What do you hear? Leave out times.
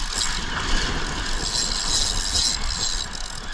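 Spinning reel being cranked with a continuous ratcheting whir as a hooked fish is reeled in.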